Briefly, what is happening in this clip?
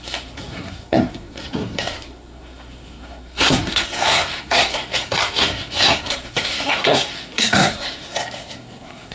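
Irregular clicks, knocks and clatter of a plastic tub, its lid and a bag being handled over a stainless-steel counter while prunes are shaken and picked out into a crock pot.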